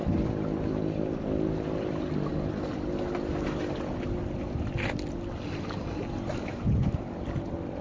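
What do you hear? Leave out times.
A steady, low motor drone with several even pitched tones, over wind and water noise.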